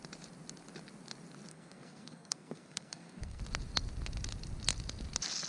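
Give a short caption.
Wood campfire crackling and popping under a pan of batter fritters frying.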